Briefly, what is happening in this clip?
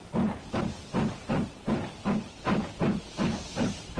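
JNR 9600-class steam locomotive No. 49672 working a freight train, its exhaust beating in a steady, even chuffing rhythm.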